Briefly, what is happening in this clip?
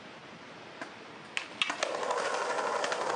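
Skateboard wheels rolling over rough asphalt and paving, growing loud and gritty with rapid ticks as the skater approaches.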